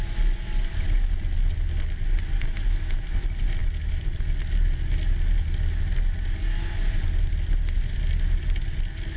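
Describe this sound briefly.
Snowmobile engine running steadily as the sled travels at speed.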